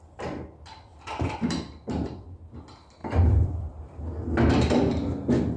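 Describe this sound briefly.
Table saw on a wheeled steel mobile base being rolled across a concrete floor.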